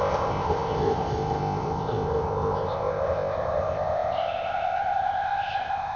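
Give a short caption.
Civil-defence siren wailing. Its pitch dips a little.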